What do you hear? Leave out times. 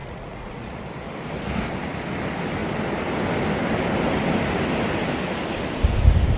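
Ocean waves breaking and washing over rocks along the shore, swelling and easing, with wind on the microphone.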